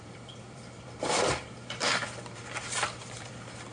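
Carded Hot Wheels blister packs being handled and swapped: a short rustling scrape of plastic blister and cardboard about a second in, then two sharp clicks a second apart. A low steady hum runs underneath.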